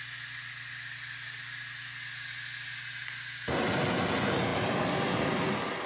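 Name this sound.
gas torch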